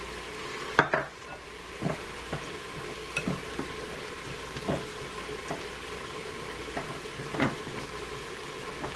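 Onions sizzling steadily as they sauté in an Instant Pot, with a metal fork clinking a few times against a glass mixing bowl as ground meat is mixed.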